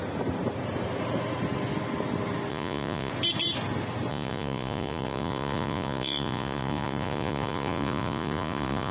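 Motorcycle engine running steadily while riding, with road traffic around. Two short sharp clicks come about three and a half and six and a half seconds in.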